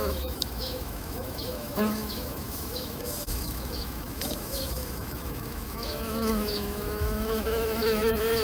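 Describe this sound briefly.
Bees buzzing in flight: a steady hum that wavers in pitch.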